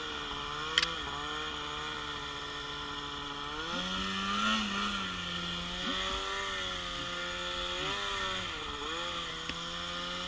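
Snowmobile engine running with the throttle repeatedly opened and eased off, its pitch rising and falling several times. There is a brief sharp click about a second in.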